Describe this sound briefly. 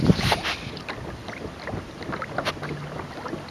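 Water lapping and splashing along the hull of a Hobie kayak under way.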